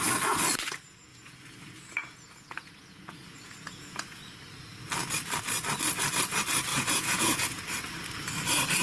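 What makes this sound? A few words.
hand saw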